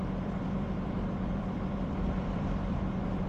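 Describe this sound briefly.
Farm tractor engine running steadily at constant speed with a steady hum, driving a hay baler.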